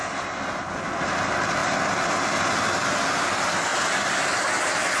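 A flower pot firework (a fountain-type firecracker) fixed to a small toy car, spraying sparks with a loud, steady rushing hiss as it drives the car forward. The hiss starts suddenly and grows a little louder over the first couple of seconds.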